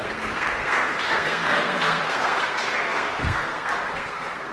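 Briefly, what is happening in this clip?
Audience applauding after a performance.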